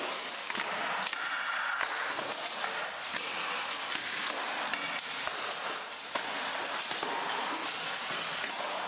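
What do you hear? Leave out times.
Steel armour clanking and weapons striking armour and shield in an armoured sparring bout.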